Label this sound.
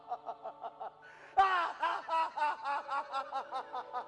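laughter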